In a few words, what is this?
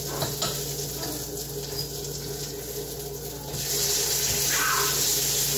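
frying food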